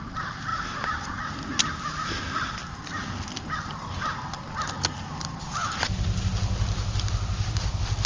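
A run of rapid, repeated animal calls in the background that stops about six seconds in, with small clicks and rustles from handling a paper deer tag. Near the end a steady low rumble sets in.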